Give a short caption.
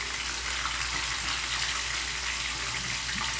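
Fish roe frying in hot oil in a pan, a steady sizzle with a few small crackles as the oil spatters.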